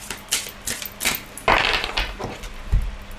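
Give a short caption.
A deck of oracle cards being shuffled by hand, the cards flicking and slapping against each other in a run of quick clicks.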